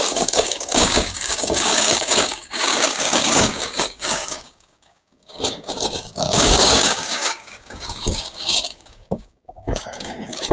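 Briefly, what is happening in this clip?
Plastic wrapping being torn and pulled off a boxed product, crinkling in irregular spells with short pauses between them.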